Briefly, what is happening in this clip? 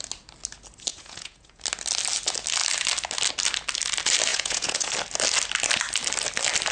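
Printed paper wrappers being crinkled and torn off bars of soap by hand: long spells of dense crackling, with a quieter stretch of a few light rustles and clicks in between.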